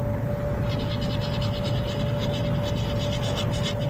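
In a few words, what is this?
paintbrush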